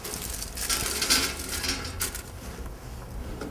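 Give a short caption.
Countertop toaster oven being loaded and started.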